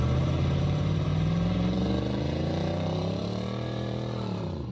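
A lowered pickup truck's engine revs up in one long rising pull as it launches and spins its rear tyres into light smoke. The revs drop off quickly near the end as the driver lifts.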